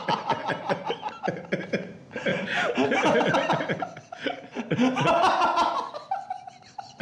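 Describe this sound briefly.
Two men laughing hard, in long bursts of laughter broken by a couple of short pauses.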